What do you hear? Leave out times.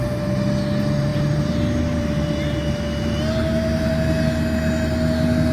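Twin electric ducted fans of a radio-controlled Airbus A330 model in flight: a steady whine in several tones whose pitch steps down and up a few times with throttle changes, slowly getting louder.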